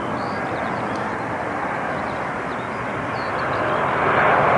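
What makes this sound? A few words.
jet airliner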